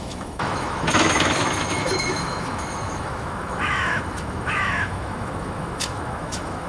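A short burst of rustling noise about half a second in, then a crow-like bird cawing twice, about a second apart, over outdoor background noise.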